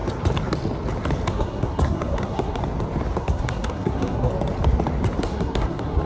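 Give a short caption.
Irregular footsteps on a hard, polished terminal floor, over a steady low background rumble of a large airport hall.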